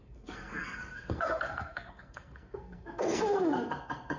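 A small boy sputters and coughs at a bite of lemon pepper chicken wing that is too spicy for him, with short vocal outbursts. Loud laughter comes about three seconds in.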